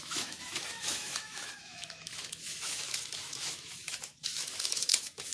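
Plastic courier mailer bag crinkling and rustling as it is handled, ahead of being torn open.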